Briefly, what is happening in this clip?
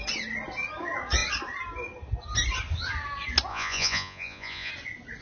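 White-rumped shama (murai batu) singing: a rapid string of sharp chirps, clicks and clear whistled notes, several of them quick falling glides.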